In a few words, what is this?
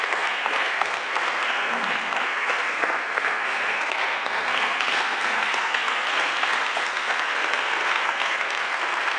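applause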